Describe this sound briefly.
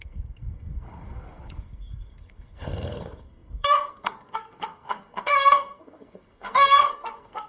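Farm poultry, a turkey and chickens, calling in a series of separate calls.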